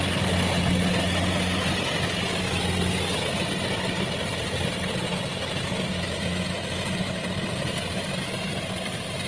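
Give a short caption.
Kubota rice combine harvester's diesel engine running steadily with a low hum while it cuts rice.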